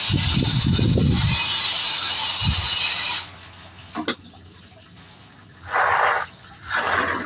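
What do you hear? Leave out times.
Garden hose spray-gun nozzle hissing as it mists water over a seedling tray.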